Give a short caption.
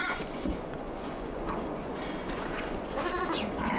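Sheep bleating repeatedly.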